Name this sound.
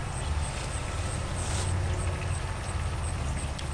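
insect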